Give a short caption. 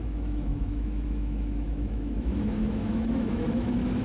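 Excavator diesel engine running, heard from inside the cab.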